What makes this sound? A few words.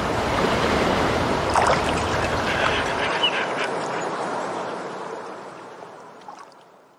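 water ambience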